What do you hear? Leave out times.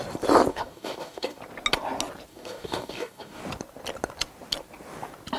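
A person eating rice and vegetables from a ceramic bowl with chopsticks, close up: chewing in several bursts, with light clicks of the chopsticks against the bowl.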